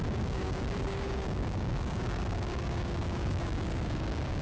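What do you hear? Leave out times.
Onboard sound of a sport motorcycle at speed on a race track: a heavy rush of wind over the camera microphone.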